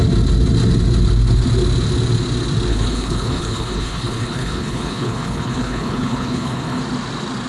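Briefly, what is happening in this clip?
Small model locomotive running along the track and passing close by.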